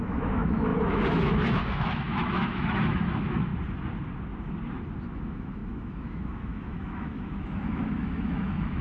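Eurofighter Typhoon's twin Eurojet EJ200 turbofans: jet noise from a fighter flying a display, loudest about one to three seconds in, then steady.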